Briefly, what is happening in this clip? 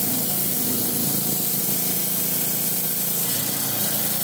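A 10-inch Hi-Tech lapidary saw cutting a slab off a chalcedony and jasper rock, a loud steady grinding hiss over the motor's hum.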